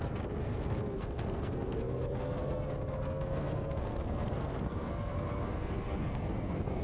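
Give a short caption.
Mariner outboard motor running at speed on a small speedboat, with wind buffeting the microphone.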